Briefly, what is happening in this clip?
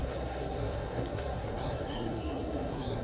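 Outdoor ambience fading in.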